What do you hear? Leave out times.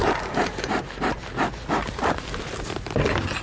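Wooden beehive parts being worked with a hive tool: a run of irregular scrapes and clicks.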